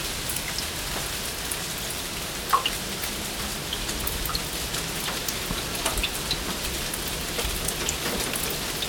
Maribor, Slovenia - Rain drops on the roof of public toilet
Rain drumming on the roof top of the public toilet in the City park of Maribor. Recorded with Zoom H4